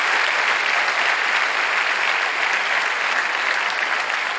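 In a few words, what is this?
applause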